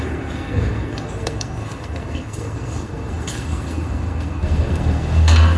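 Handling noise from a knife blank with its handle scales held in a steel C-clamp: light clicks and taps, then one sharp knock near the end, over a low steady hum.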